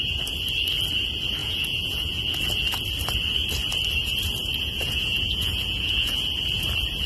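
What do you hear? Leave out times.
A chorus of many small frogs calling together from the marsh, a dense high-pitched trilling that holds steady throughout.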